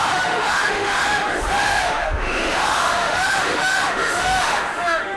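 A large crowd of protesters shouting together, many voices at once. The shout starts suddenly and dies back down a little before the end.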